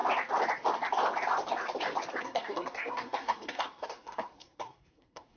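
Audience applauding, thinning out about three and a half seconds in, with a few last separate claps before it stops.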